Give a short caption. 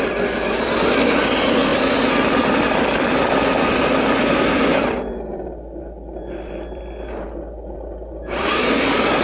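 Brushed 540-size electric motor and gear drivetrain of a 1/10-scale RC rock crawler whining under load while its tyres spin and scrabble on loose dirt.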